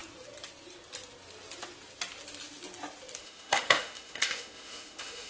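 Metal spoon clicking against a steel plate while grated coconut is sprinkled onto a rice-batter crepe that sizzles faintly in the pan. About four seconds in, a metal spatula clinks sharply against the pan a few times, the loudest sounds.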